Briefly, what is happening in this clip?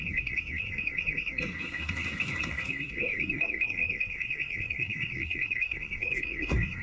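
Starline S96 aftermarket car alarm going off after the door lock is picked: a few short high beeps.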